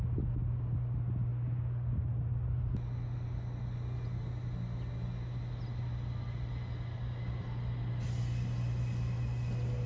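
Steady low electrical hum from a JR 701 series electric train close by, with irregular wind rumble on the microphone.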